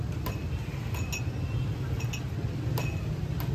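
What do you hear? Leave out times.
Glass tumblers clinking against each other as they are handled and set down.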